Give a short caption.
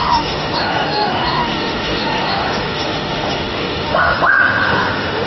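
A large flock of migrating common cranes calling overhead.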